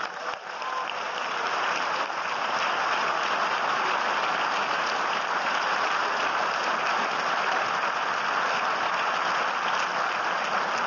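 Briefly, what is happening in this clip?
Audience applauding.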